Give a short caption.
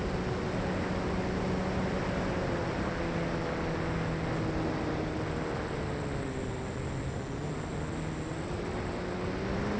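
Electric motor and propeller of a Flyzone Beaver RC plane running in flight, heard on board with wind rushing past.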